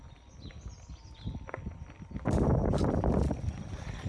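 A husky's paws trotting on a gravel track, heard as irregular footfalls over a low rumble. About two and a half seconds in, a louder stretch of crunching, rushing noise lasts about a second as the dog comes close.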